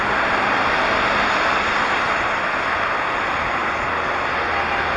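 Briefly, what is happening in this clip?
Wind rushing over a helmet-mounted camera's microphone while riding along a street, with passing traffic.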